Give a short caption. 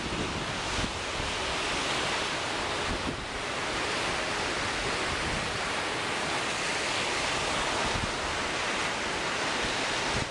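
Strong gusting wind buffeting the microphone over lake waves breaking on the shore, a dense steady noise of wind and surf.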